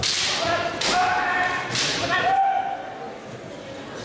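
Bamboo shinai strikes in a kendo bout: three sharp cracks about a second apart, each followed by a fighter's long, drawn-out kiai shout. Quieter from about two and a half seconds in.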